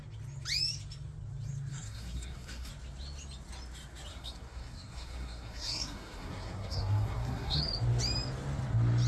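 Fife fancy canaries calling in their breeding cages: short, sharply upswept chirps, a single one about half a second in and several close together in the last four seconds. A steady low hum runs underneath and grows louder near the end.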